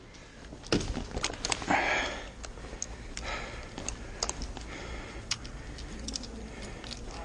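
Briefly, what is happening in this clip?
Airsoft gear handling noise.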